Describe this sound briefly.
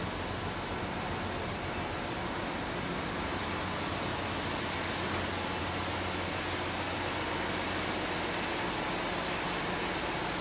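Large marine diesel main engine running in a ship's engine room: a loud, steady mechanical din with a strong low hum.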